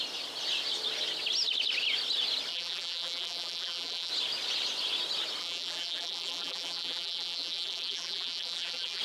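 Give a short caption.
Steady outdoor chorus of high chirping birds.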